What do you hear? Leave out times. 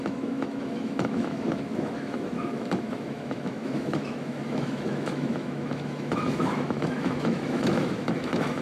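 Cabin sound of a JR 115 series electric train running: a steady hum of the running gear with the clicks of the wheels over rail joints.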